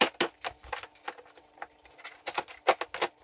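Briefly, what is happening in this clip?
Irregular clicks and clatter of hard plastic parts being handled and pushed into place on a children's ride-on toy car.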